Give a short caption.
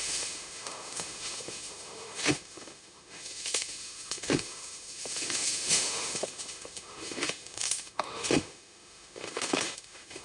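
Oil palm harvesting chisel (dodos) striking and cutting into the fibrous frond bases of a low palm. Sharp knocks come at irregular intervals amid crackling and tearing.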